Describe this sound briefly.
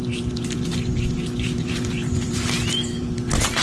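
Small animals at scattered nuts and fruit: a run of faint ticks and scratches.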